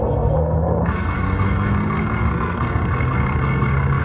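Radio-controlled excavator and dump truck models running: a steady engine-like hum with a whine over it, shifting higher in tone about a second in.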